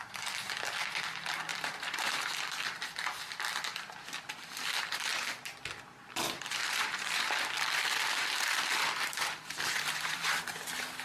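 Plastic mailing bag and its white inner wrapping crinkling and rustling as a parcel is cut open and unwrapped by hand, with a short lull about halfway.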